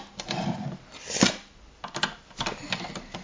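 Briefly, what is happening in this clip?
Plastic LEGO bricks clicking and clattering as they are handled and pressed together: irregular sharp clicks, some coming several in quick succession, with light rustling between them.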